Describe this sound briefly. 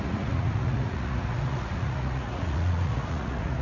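Steady city street traffic noise, with a low engine hum that swells and fades several times.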